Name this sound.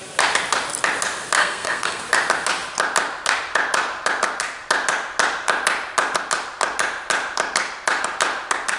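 clapping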